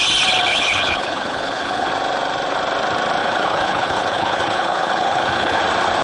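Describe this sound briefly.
Rental go-kart engine heard onboard, its pitch rising and falling as the throttle is opened and eased through the corners.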